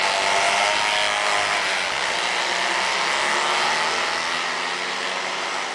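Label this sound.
race car engine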